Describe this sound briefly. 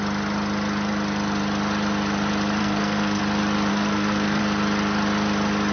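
Briggs & Stratton E-Series single-cylinder lawn mower engine running steadily at a constant speed with its totally clogged air filter fitted. It keeps running despite the choked filter.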